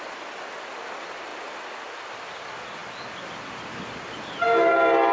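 An approaching NJ Transit passenger train's air horn comes in suddenly about four and a half seconds in, a loud, steady chord of several notes, sounded as the warning for the grade crossing. Before it there is only a steady background hiss.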